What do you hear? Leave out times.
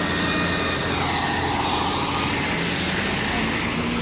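Cat 980C wheel loader's diesel engine working under load while lifting and dumping a bucket.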